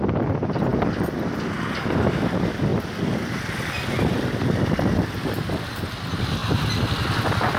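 Wind rumbling on the microphone of a moving motorcycle, mixed with engine and road noise.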